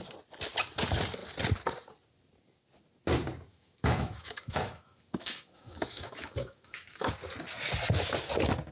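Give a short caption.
Cardboard packaging being handled: box flaps and cardboard inserts scraping and rustling as they are pulled apart, with a string of sharp thunks as pieces are knocked and set down on the workbench.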